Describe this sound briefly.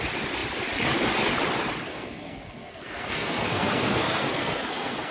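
Small sea waves breaking and washing up onto a sandy beach.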